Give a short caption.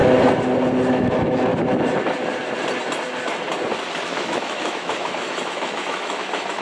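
Chichibu Railway ore freight train passing.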